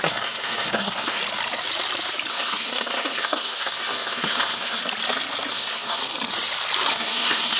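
Running water pouring and splashing over a bunch of freshly pulled peanut plants as their pods are rinsed clean. The steady rush cuts off suddenly near the end.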